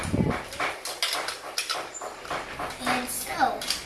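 Hard plastic toy armor pieces knocking and clicking as they are fitted onto a Baymax figure, starting with a low thump about half a second in. Short sliding vocal sounds come in near the end.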